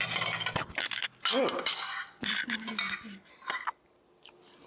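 Metal forks and spoons clinking and scraping on ceramic plates while eating, in an irregular run of sharp clinks.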